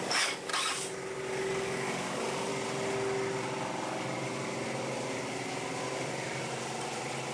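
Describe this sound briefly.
Pneumatic air drill on shop air drilling through a steel bumper reinforcement bar. It runs steadily, and its whine comes and goes.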